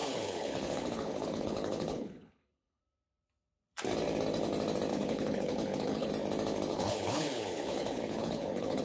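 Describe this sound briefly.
Freshly rebuilt Stihl MS 201 TC top-handle chainsaw's two-stroke engine being test-run.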